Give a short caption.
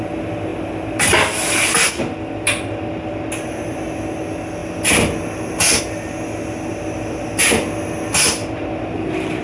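Steady hum inside a Metro-North Comet IV rail coach's restroom.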